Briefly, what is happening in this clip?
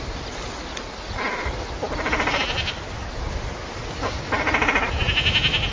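Waterfowl calling.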